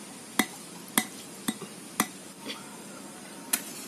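Sharp metallic clinks, about two a second, as a small tin can is shaken over firewood in a clay stove, then one more click about three and a half seconds in with a short hiss after it, as a match is struck.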